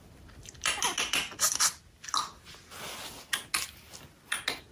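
Shih Tzu puppy moving on crinkly paper bedding: a run of sharp crackles and clicks from about a second in, then scattered clicks. Right at the end it starts a high whine that falls in pitch.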